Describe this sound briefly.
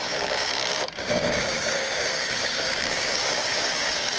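A gouge cutting the face of a padauk blank spinning on a wood lathe at about 1000 rpm: a loud, steady scraping cut, broken by a dozen or so short gaps as the tool comes off the wood.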